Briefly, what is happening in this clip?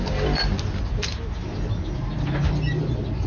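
Several short, light clicks and taps over a low background noise.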